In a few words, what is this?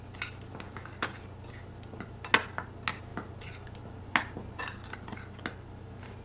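mixing bowl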